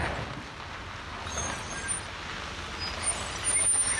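Ford Expedition SUV rolling slowly down a steep dirt-and-gravel track, its engine low and its tyres crunching. The brakes give thin squeals now and then, a sign of the driver holding the SUV back on the descent. The sound grows louder near the end as the SUV passes close by.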